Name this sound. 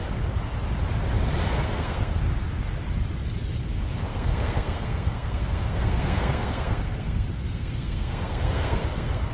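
ocean waves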